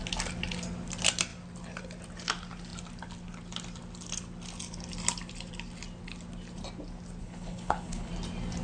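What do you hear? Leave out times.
German Shepherd licking and chewing scraps of raw chicken off a tile floor: scattered wet smacks and sharp clicks of tongue and teeth over a steady low hum.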